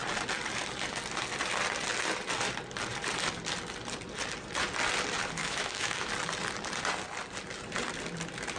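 Thin plastic bags crinkling and rustling as hands handle a clear zip-lock bag and the small bags of diamond-painting drills inside it. There is a sharp tick about three-quarters of the way through.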